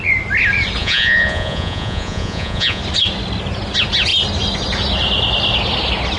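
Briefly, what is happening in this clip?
Birds chirping and calling: short whistled notes, some sliding up or down.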